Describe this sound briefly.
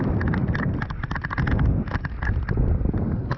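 Mountain bike riding fast down a loose, rocky dirt trail: tyres crunching over stones and the bike rattling in a quick, uneven run of sharp knocks, over a steady low rumble of wind on the microphone.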